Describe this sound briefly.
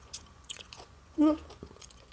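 Close-miked chewing of a mouthful of salad, mouth closed, with soft wet smacks and small clicks.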